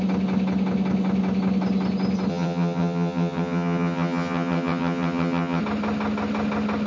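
Narrowboat's air-cooled Lister diesel engine running steadily with a rapid, even knocking chug; its note steps up slightly about three and a half seconds in.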